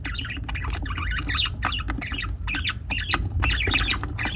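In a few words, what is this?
budgie chick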